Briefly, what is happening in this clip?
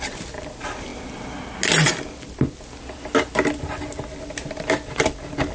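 Scattered light clicks and taps of small miniature-kit pieces being handled and pressed into place.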